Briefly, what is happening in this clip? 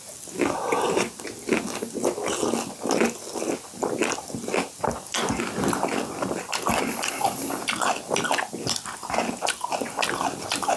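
Two people eating pani puri at close range: crisp puri shells crunching as they are bitten, with chewing between the crunches, in a dense, irregular run.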